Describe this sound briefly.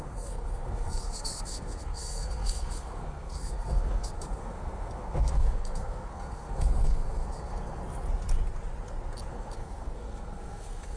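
Wind rumbling and buffeting on the microphone ahead of an approaching dust storm, with road traffic beneath.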